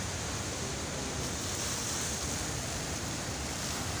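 A steady, even rush of flowing floodwater.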